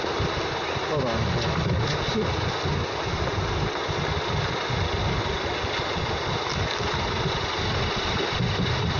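Car engine idling and creeping forward at low speed, a steady low hum heard from inside the car, with faint voices outside.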